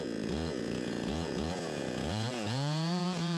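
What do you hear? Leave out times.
Husqvarna 266XP two-stroke chainsaw running at high revs and dropping back.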